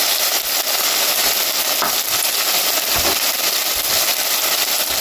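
Chicken wings, onion and carrot sizzling steadily as they fry in oil in a pan, the meat-and-vegetable base of a plov. A couple of light clicks come about two and three seconds in.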